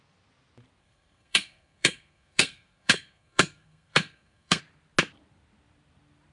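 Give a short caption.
An axe head used as a hammer, striking the top of a wooden stake to drive it into the ground: a light tap.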